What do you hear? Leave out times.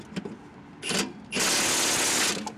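Cordless impact wrench driving in the steering gearbox mounting bolts.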